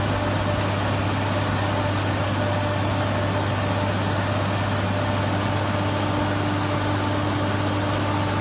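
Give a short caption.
Aircraft ground-support cart running steadily.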